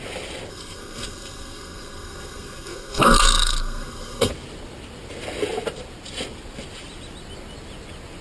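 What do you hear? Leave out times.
Turf spade cutting sods from a peat bank.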